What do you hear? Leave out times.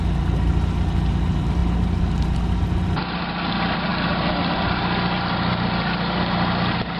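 Yamaha outboard motor running steadily at trolling speed.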